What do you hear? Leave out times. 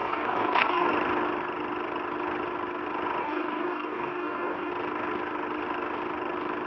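Steady hum of workshop machinery running.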